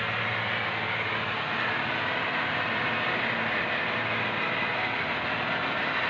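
Fishing boat's engine running steadily at an even, unchanging level.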